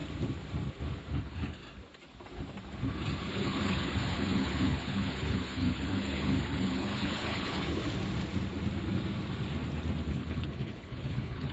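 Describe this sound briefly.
A Jeep Grand Cherokee ZJ's 5.2-litre V8 running hard while the vehicle wades through deep water.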